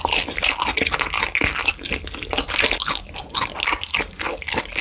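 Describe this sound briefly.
Close-miked eating: chewing and crunching of beef intestines and fire-noodle wraps, a dense, continuous run of sharp crunches and clicks.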